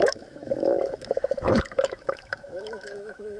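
Pool water splashing as the camera goes under the surface, with two loud splashes and muffled underwater gurgling and bubbling between them.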